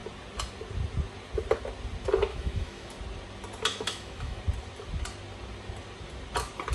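Scattered light clicks and taps of a small hex key and hands working at screws on an RC truck's chassis, with dull handling bumps in between. There are about eight sharp clicks, spread unevenly.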